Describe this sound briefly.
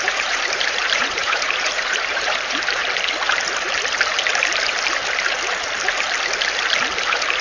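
Steady bubbling and trickling of aquarium water, with a continuous fine crackle as air bubbles rise and break at the surface.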